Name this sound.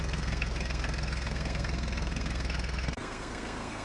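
engine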